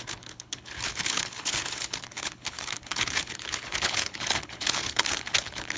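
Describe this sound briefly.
Brown paper produce bags from a Dutch greengrocer rustling and crinkling as they are handled, shuffled and turned over.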